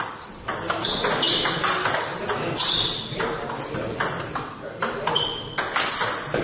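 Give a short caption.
Table tennis rally: the ball clicks sharply off the bats and table in quick succession.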